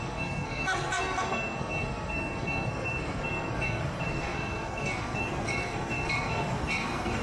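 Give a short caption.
Railroad crossing bell dinging steadily.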